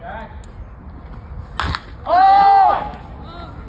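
A baseball bat hitting a pitched ball about two seconds in, one sharp crack. A loud shout follows straight after and is the loudest sound.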